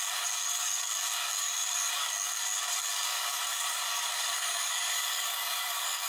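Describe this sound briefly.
Small belt grinder running steadily while a steel hammer head is pressed against the belt and ground.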